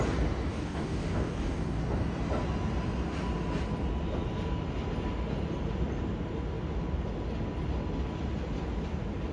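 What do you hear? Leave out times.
An R188 subway train on the 7 line runs along the track.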